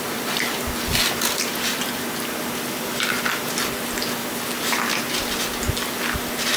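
Biting kernels off a cob of corn and chewing them: scattered short, moist clicks and crunches.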